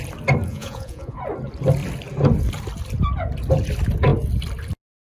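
Oars working in home-made bent-exhaust-pipe oarlocks on an aluminium Grumman canoe while rowing, with repeated knocks about twice a second over water sloshing. The sound cuts off suddenly near the end.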